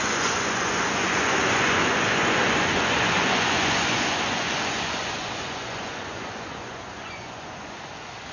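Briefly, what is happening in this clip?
Small ocean waves breaking and washing up a sandy beach.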